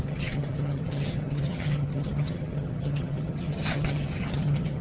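A plastic bag rustling and crinkling softly while sticky cold porcelain dough of rice flour and white glue squishes as hands peel it out of the bag, in scattered faint crackles. A steady low hum runs underneath.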